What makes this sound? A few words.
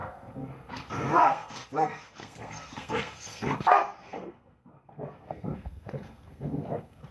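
dog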